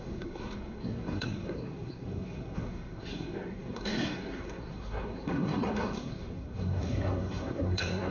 Zenklova street, buffet
At Zenklova street in Liben, there is an old butcher shop and cheap popular meat buffet, where working class comes for lunch.
Prague, Czech Republic, 5 December 2010